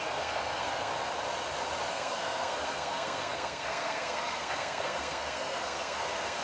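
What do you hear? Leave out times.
BAKU 858A hot-air rework station blowing a steady stream of hot air through its nozzle at high airflow, a continuous rushing hiss, while it heats a small surface-mount resistor to desolder it.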